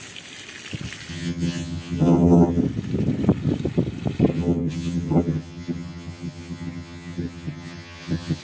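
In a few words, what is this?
garden hose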